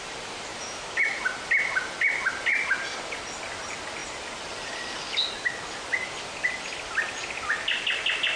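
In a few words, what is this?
bird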